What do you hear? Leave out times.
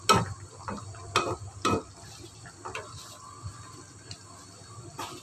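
Metal spatula clinking and scraping against a nonstick pan while stirring chunks of tofu and tempeh in coconut milk.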